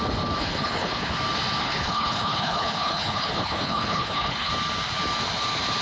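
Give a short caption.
Jet engines of a Jetstar Airbus A321 whining steadily as it taxis and lines up on the runway.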